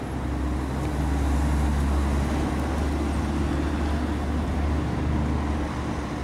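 Street traffic passing: a city bus drives through with a low engine rumble that eases near the end, while cars and a van go by with tyre hiss.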